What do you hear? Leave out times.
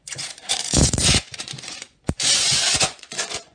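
Protective plastic film being peeled off a new modem's casing: two long tearing rips.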